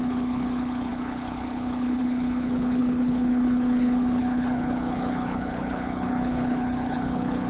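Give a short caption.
Tractor-mounted 8 hp Little Wonder leaf blower running at full throttle, its small engine and fan making a steady hum that swells and eases slowly as it blows leaves across the lawn.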